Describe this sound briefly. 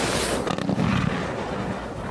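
Firework barrage cake firing without a break: a quick run of launch bangs with crackling bursts between them.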